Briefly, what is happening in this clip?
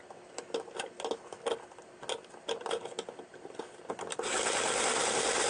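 Hand-crank spiralizer cutting a sweet potato into spiral strands.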